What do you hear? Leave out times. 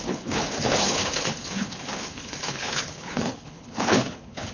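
Plastic stretch wrap being pulled tight off a hand roll and wound around a large cardboard box, with a dense, irregular crackling as the film peels off the roll and clings to the cardboard.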